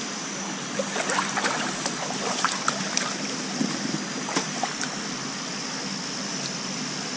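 Shallow creek water trickling over rocks, with a few light knocks and splashes between about one and four seconds in.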